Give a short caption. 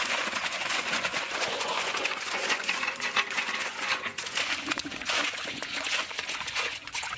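Water and liquid sounds, running, splashing and pouring, which change abruptly several times.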